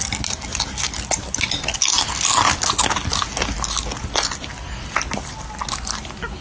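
A dog crunching and chewing a dry, crunchy snack: a run of irregular crunches, loudest about one and a half to two and a half seconds in.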